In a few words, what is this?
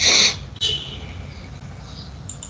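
breath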